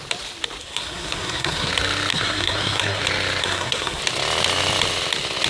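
A vehicle engine running steadily, its pitch rising about one and a half seconds in and then holding, with sharp regular ticks about three times a second over it.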